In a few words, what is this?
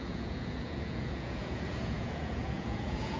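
train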